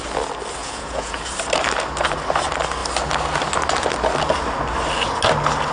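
Sheets of paper rustling and crackling as they are handled and folded by hand, in many small irregular crackles. Near the end comes a short, loud voice sound lasting about half a second.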